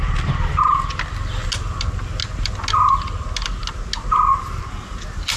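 An animal call: a short, slightly falling note repeated four times, one to two seconds apart. Scattered sharp clicks and ticks come between the calls, and the loudest is a single click near the end.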